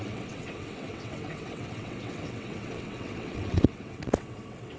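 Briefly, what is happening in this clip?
Midea air fryer being switched on: a few clicks from its control knobs.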